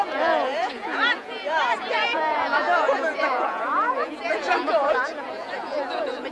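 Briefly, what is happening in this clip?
Crowd chatter: many people talking at once, their voices overlapping into an unbroken babble.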